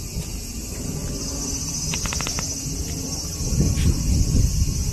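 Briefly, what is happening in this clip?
Steady high-pitched drone of cicadas singing in the summer heat.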